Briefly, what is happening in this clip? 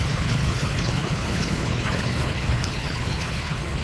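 Motorcycles passing on a road over a steady low traffic rumble.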